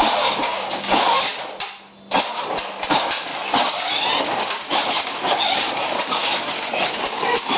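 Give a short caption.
Battery-powered ride-on toy truck driving on a concrete floor: its electric motor and hard plastic wheels make a loud, rough rumble with many small clicks.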